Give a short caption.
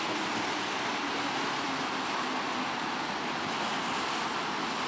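Kyiv metro trains at stations: a steady rushing rumble of wheels and running gear.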